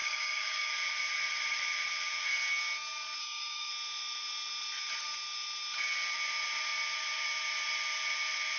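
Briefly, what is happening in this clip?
Milling machine taking a heavy roughing cut in 1144 stress-proof steel with a roughing end mill: a steady, high-pitched machine whine with several held tones.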